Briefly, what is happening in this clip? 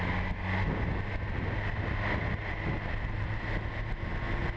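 Motorcycle engine running at a steady cruise on the road, with wind rushing over the onboard microphone.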